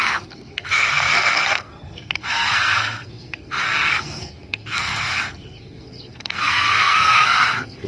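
Radio-controlled toy dump truck's electric drive motor and gearbox whirring in six short bursts as the throttle is pulsed, the pitch wavering within each burst.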